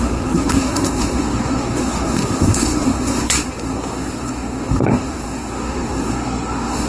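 Small hand cutters snipping sprigs off a wire-stemmed artificial gold eucalyptus stem: a sharp snip about three and a half seconds in, then a duller, louder knock about a second and a half later, with a few faint ticks of handling around them.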